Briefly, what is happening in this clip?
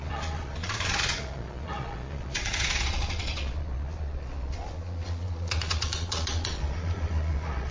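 Metal clicks and clinks of hand work on a stripped Ashok Leyland diesel engine block.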